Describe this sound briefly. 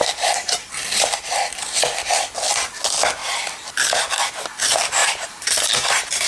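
Chef's knife slicing red bell pepper, onion and carrot on a wooden cutting board.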